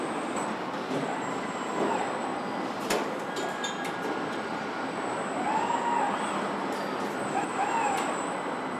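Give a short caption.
Steady rumbling noise of a moving vehicle.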